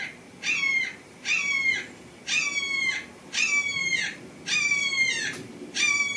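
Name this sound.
cat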